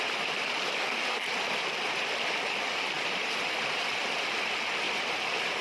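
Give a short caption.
River rapids running fast over and around boulders: a steady, even rush of water.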